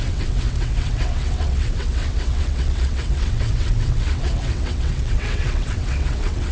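A gua sha scraping tool stroking repeatedly over oiled skin, giving faint, short scraping swishes over a steady low hum.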